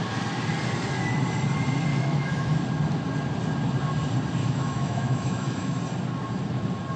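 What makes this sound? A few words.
light-rail train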